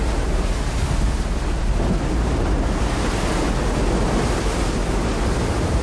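Steady rushing of sea water and wind, with a low rumble underneath.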